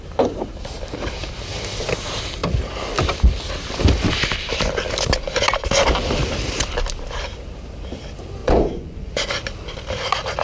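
Handling noise at an open car trunk: rustling and scraping with several sharp knocks and thumps, the loudest a heavy thump near the end.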